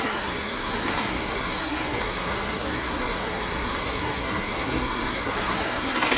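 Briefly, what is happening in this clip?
Electric hand mixer running steadily in a bowl, with a few brief louder clatters of the beaters against the bowl.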